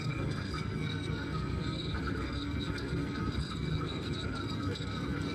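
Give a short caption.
Tractor-powered groundnut thresher running steadily: the tractor engine and the threshing drum making a continuous mechanical clatter as the plants are fed in.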